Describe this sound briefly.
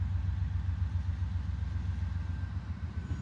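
GE Dash 9-44CW diesel locomotive approaching with its engine rumbling steadily, sounding its air horn in separate blasts.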